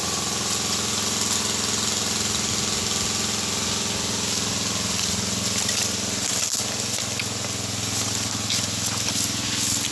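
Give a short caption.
Small engine running steadily at a constant speed.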